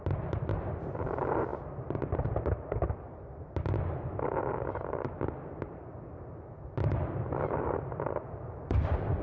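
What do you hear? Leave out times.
Aerial firework shells bursting in rapid volleys.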